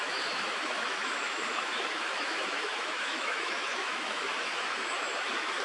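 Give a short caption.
Steady rushing of flowing stream water, an even hiss with no breaks, with faint high chirps scattered over it.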